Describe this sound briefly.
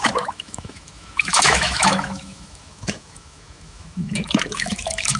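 Shallow water splashing and sloshing in a bathtub in irregular bursts as an animal wades and paws in it, with quieter pauses between the splashes.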